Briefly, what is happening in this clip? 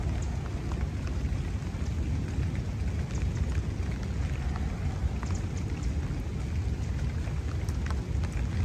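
Steady light rain falling on a lake surface and the surrounding foliage, an even patter with a few louder single drops ticking now and then.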